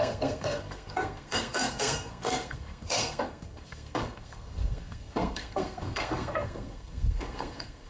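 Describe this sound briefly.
Kitchen knife scraping chopped food off a wooden cutting board into a saucepan: a run of quick small scrapes.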